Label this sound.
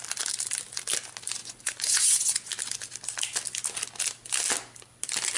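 foil wrapper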